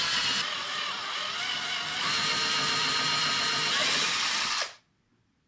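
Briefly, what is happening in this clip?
Cordless drill boring 8 mm dowel holes into the edge of a particleboard strip, its bit fitted with a depth stop.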